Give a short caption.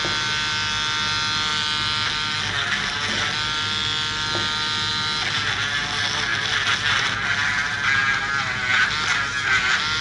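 Electric podiatry nail drill grinding down a thick fungal toenail with a rotary burr: a continuous high whine whose pitch wavers as the burr presses on the nail.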